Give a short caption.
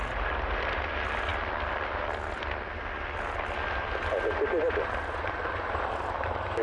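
Avro Lancaster's four Rolls-Royce Merlin V12 engines droning steadily as the bomber lands, with a helicopter flying nearby.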